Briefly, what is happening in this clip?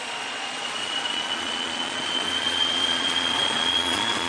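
EMD diesel engine of an NJ Transit GP40PH-2B locomotive running steadily as it approaches at the head of a passenger train, growing louder.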